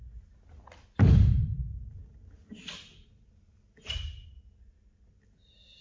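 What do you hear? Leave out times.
Taekwon-Do techniques in a pattern: sharp snaps of the cotton uniform and thuds of bare feet on a wooden sports-hall floor, ringing in the large hall.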